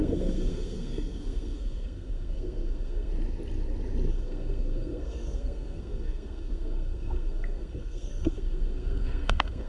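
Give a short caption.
Scuba breathing heard underwater.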